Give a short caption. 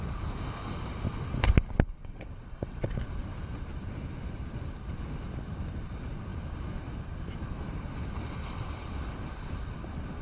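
Surf breaking and washing over the jetty's boulders, with strong wind buffeting the microphone. Several loud bumps and gusts stand out in the first two-thirds before the sound settles into a steady rush.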